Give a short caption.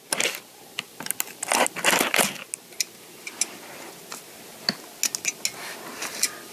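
A cardboard box and its packaging being pried open and handled.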